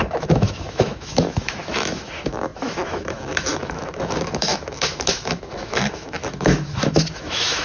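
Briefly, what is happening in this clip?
Clear plastic lids being pressed onto paper bento bowls: the thin plastic crackling and scraping, with many sharp clicks.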